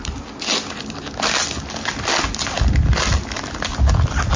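Foil Pokémon TCG booster pack wrapper crinkling and tearing as it is ripped open by hand, in four sharp rustles roughly a second apart.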